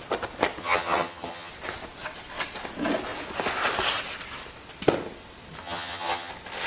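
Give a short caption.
Cardboard packaging handled by hand: box flaps opened and inner cardboard pulled out, a run of scrapes, creaks and clicks, with crinkling of plastic wrapping.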